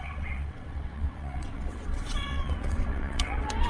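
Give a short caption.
A cat meowing repeatedly, about five meows.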